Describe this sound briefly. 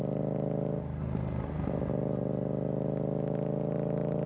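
Yamaha XSR700's parallel-twin engine through an Akrapovic carbon full exhaust system with the dB killer removed, running loud under way. The exhaust note climbs in pitch and drops back about half a dozen times as the rider opens and closes the throttle.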